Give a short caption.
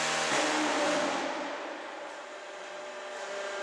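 QFT5-20 semi-automatic hydraulic concrete block machine running through its cycle.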